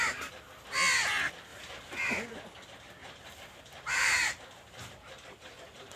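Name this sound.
bird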